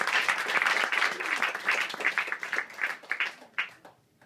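Audience and performers applauding at the end of a comedy set, the clapping thinning out to a few last claps and stopping about four seconds in.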